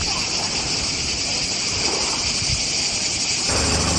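Steady, high-pitched chorus of cicadas in the pines, with a faint low rumble joining about three and a half seconds in.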